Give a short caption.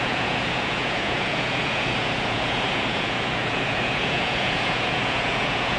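Steady, even hiss with no distinct events, brightest in the upper range and thin in the bass.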